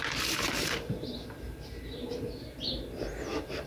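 Plastic meat packaging crinkling for about the first second as strips of charque are pulled out of the packet, then cutting off. After it, quieter handling with a few faint bird chirps.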